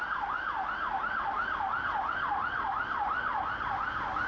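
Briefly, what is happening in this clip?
UK police vehicle sirens on an emergency run. A Ford Transit police van's rapid yelp comes first, with its quick up-and-down sweeps.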